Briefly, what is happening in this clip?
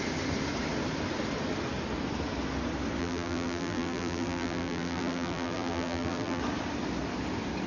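An O-gauge tinplate freight train, pulled by two spirit-fired Falk live steam locomotives, running steadily on tinplate track. The wheels and wagons make a continuous, even rolling noise.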